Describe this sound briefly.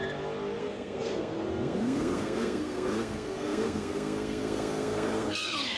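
Ford Falcon FG GS ute doing a burnout: the engine is held at high revs that rise and fall again and again while the rear tyres spin and squeal.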